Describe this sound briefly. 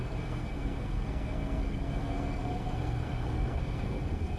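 1956 Cadillac's V8 engine and road noise heard from inside the cabin as the car is driven.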